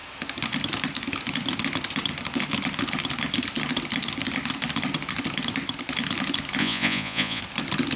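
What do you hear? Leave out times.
Fast typing on a custom 60% mechanical keyboard in a glass tray-mount case (Helheim Baldr), with Alpaca V2 linear switches on a polycarbonate plate, PBT keycaps, and the PCB left unscrewed.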